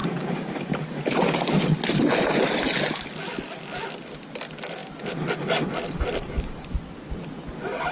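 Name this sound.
fish splash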